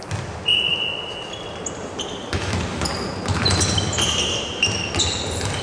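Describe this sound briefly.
Basketball dribbled on a wooden court, the bounces mixed with short, high sneaker squeaks as players cut and change direction.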